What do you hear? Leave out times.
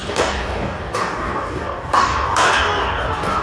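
Pickleball paddles striking a plastic pickleball: a string of sharp pops at irregular intervals, each echoing in a large indoor hall, with hits from neighbouring courts mixed in.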